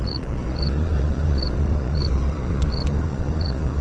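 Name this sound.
insect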